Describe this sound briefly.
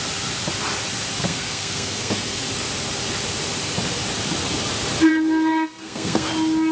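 Steady hiss of steam from a JS 2-8-2 steam locomotive.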